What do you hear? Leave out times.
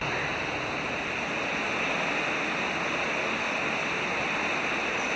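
Steady loud rush of a stream pouring over rocks into a cave swallow hole.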